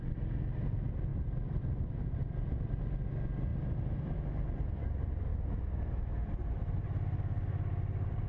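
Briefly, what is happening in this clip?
Cruiser motorcycle engine running while riding.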